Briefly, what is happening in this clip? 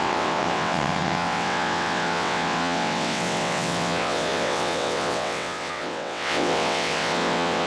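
Rally car engine running hard at high revs on a gravel stage, with the revs dropping and picking up again at gear changes.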